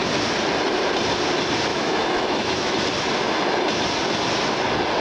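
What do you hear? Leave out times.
Passenger train hauled by a ChS7 electric locomotive, its coaches rolling across a steel truss railway bridge with wheels clattering over the rail joints in a steady, loud run.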